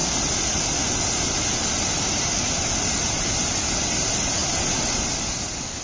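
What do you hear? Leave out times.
Large waterfall in full flood, a steady rush of falling water.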